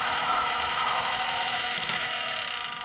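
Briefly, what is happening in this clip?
Budget benchtop mini lathe running, with a steady motor and gear whine as the spindle turns a part. The tool cuts metal.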